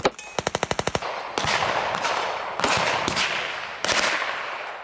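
Gunfire on an outdoor range: a rapid string of about a dozen sharp shots in about a second, then louder single shots every half second or so, each with a ringing echo tail.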